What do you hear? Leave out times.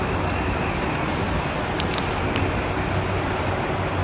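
Steady city traffic noise.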